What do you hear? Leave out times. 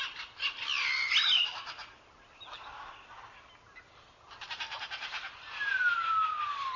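Northern cardinal singing.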